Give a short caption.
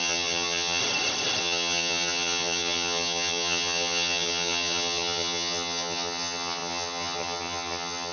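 Metal lathe running steadily with its chuck spinning and its drive whining, while a hand-fed cutting tool turns the shoulder of a metal bushing.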